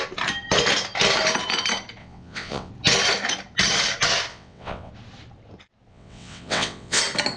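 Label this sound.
dishes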